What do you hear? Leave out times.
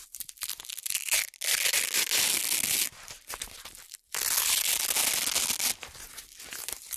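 Hook-and-loop (Velcro) fastener, a blue hook strip on red loop fabric, peeled apart over and over close to the microphone.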